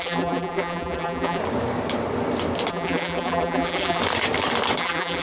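Clear plastic packaging bag crinkling and rustling as it is handled and pulled open, with scattered small clicks. The crinkling grows busier and denser over the last couple of seconds.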